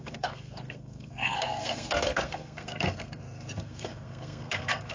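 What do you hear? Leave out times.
Scattered clicks and knocks of hands and a handheld camera moving about under a car, over a steady low hum.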